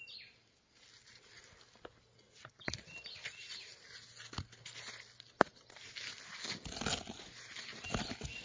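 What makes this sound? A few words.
digging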